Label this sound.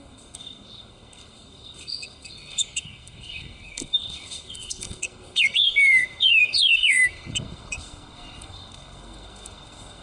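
songbird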